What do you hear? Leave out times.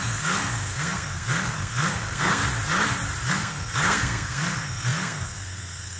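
Holden 202 inline-six engine running on a Rotec throttle-body injection unit, its throttle blipped by hand: a rapid run of quick revs from idle, a short pause, a few more blips.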